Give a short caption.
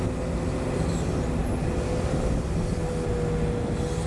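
Huina 580 RC hydraulic excavator running as it digs, its hydraulic pump giving a steady whine over a dense low hum that shifts slightly in pitch with the load.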